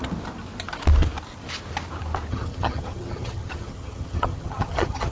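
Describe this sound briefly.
Irregular light clicks and taps of hands handling a plastic e-bike LCD display and its handlebar clamp, with a hex key turning the clamp bolt.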